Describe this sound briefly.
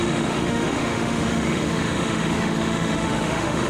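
Gas push lawnmower engine running steadily under load as it cuts grass, with the whine of the RC monster truck's electric motor and drivetrain rising and falling as the truck pushes the mower.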